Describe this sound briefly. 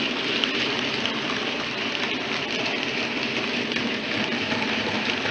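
4 mm-scale model freight trains running past.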